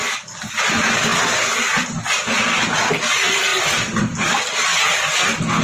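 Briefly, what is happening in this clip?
Long metal ladle stirring and scraping through thick, simmering chana daal in a metal pot: a continuous rough scraping and sloshing with short breaks between strokes.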